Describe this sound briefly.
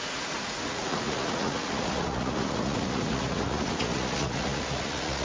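A thunderclap over steady rain.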